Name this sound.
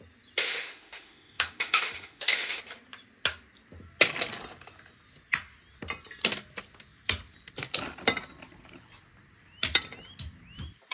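walnuts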